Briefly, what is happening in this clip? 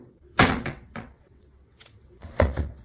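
Hands setting art supplies down on a wooden tabletop: irregular knocks and clatters on wood.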